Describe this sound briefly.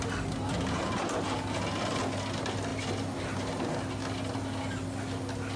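Steady factory machinery hum with one constant tone.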